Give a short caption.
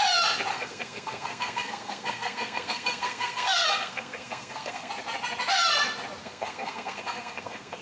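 Free-range chickens, hens and a rooster, calling repeatedly.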